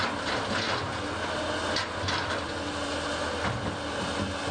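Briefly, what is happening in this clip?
Hydraulic excavator's diesel engine running steadily under digging load.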